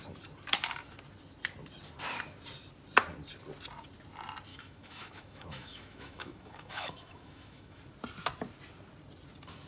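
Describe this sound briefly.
Wooden panels of a Japanese yosegi-marquetry puzzle box being slid and worked open by hand: scattered sharp wooden clicks and knocks with short scraping slides between them.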